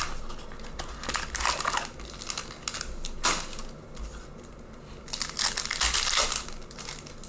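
Plastic and foil wrapping of hockey card packs being torn open and crinkled by hand, in several separate bursts.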